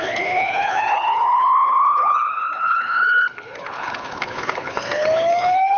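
Emergency vehicle siren sounding a slow rising wail: it climbs steadily in pitch for about three and a half seconds, cuts off suddenly, then starts climbing again near the end. Crowd voices can be heard faintly underneath.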